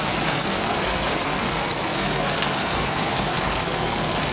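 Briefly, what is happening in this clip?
Steady heavy rain falling on rooftops.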